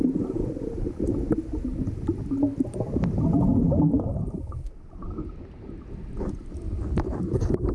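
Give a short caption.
Underwater sound of a scuba diver breathing through a regulator.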